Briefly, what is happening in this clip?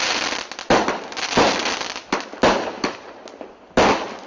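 Benwell 'Galaxy Attack' 16-shot firework cake firing.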